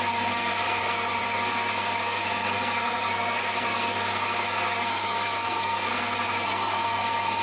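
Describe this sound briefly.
Metal lathe starting up.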